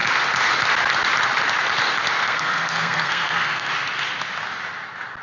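Congregation applauding, many hands clapping together, the clapping dying away over the last second or so.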